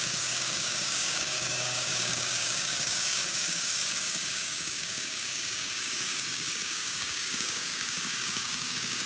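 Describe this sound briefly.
TOMIX N-gauge model trains, an Odakyu 4000-series and a 50000 VSE Romancecar, running past on curved track.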